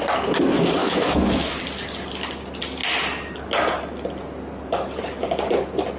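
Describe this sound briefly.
Kitchen handling sounds.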